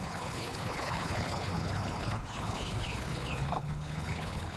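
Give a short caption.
Yamaha outboard motor on a jon boat idling with a steady low hum, with a couple of light knocks.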